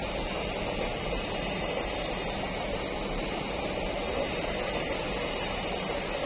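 Container freight train running through, its flat wagons loaded with shipping containers: a steady noise of steel wheels running on the rails and the wagons going by, with no let-up.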